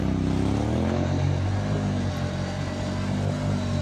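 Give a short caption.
Can-Am Outlander XMR 650 ATV's V-twin engine revving under load as the quad pushes through swamp water and mud.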